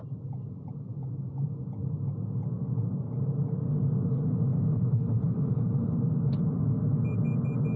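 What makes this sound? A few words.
car interior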